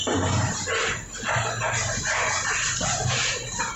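Chalk scratching faintly on a blackboard as words are written, in short irregular strokes several times a second.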